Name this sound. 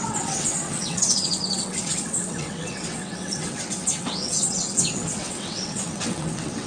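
bird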